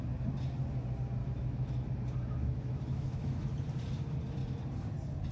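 Double-decker bus engine and drivetrain heard from inside the upper deck while driving: a steady low drone with road noise. The uploader says it doesn't sound right and suspects an engine or gearbox issue.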